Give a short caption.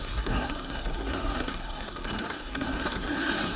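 Dirt bike engine heard from on the bike, revving up and down with constant throttle changes.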